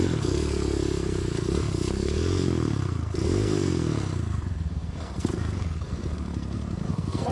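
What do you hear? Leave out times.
Dirt bike engine running hard under load, its pitch rising and falling with the throttle.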